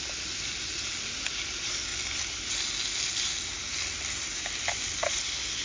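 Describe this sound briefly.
Meat frying in a small pan on a gas-canister camping stove: a few light clicks of handling.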